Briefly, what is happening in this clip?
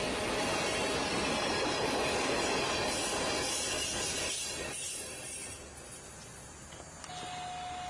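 Freight train of loaded tank cars and covered hoppers rolling past close by: a steady loud rumble of steel wheels on rail with clickety-clack over the rail joints.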